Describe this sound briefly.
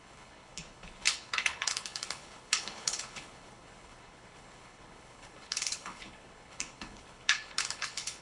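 Ratchet of a torque wrench clicking in several short bursts of rapid clicks, with pauses between, as the M6 timing-cover bolts are torqued to spec.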